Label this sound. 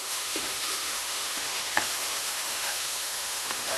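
frying food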